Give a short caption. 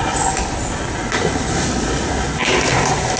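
A handful of short, sharp clicks and knocks at irregular intervals over a low hiss.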